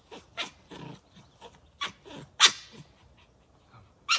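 Small fluffy dog yapping in a string of short, sharp barks, with the loudest one about halfway through.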